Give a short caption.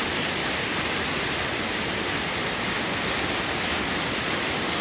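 Water released from a dam rushing through a concrete outlet channel in turbulent whitewater: a steady, unbroken rush.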